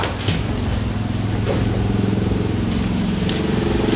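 An engine running steadily at a low, even pitch, growing slightly louder. A few light clicks or knocks come in the first two seconds.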